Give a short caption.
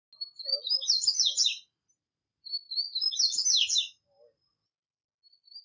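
A wild male double-collared seedeater (papa-capim) singing.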